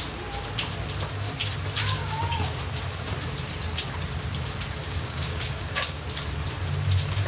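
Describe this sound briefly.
Steady rain falling.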